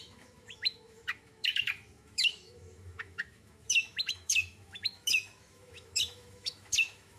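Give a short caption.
Caged kacial songbird singing.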